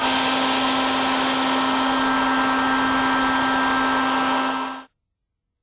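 Vacuum cleaner running at full power: a loud, steady hum over rushing air that cuts off suddenly about five seconds in.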